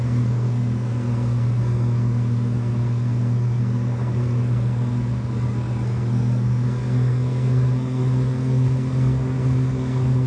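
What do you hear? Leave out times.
A de Havilland Canada DHC-6 Twin Otter's two PT6A turboprop engines and propellers droning in flight, heard inside the cabin. It is a loud, steady, low drone with a fainter, higher steady tone above it.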